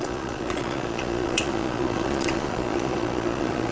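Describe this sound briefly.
Small, sharp metallic clicks at irregular intervals from a small pick or screwdriver tip working against a brass pin-tumbler lock cylinder and its pins while the plug is being pushed out, over a steady low background hum.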